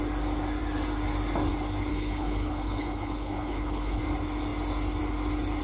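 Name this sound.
animal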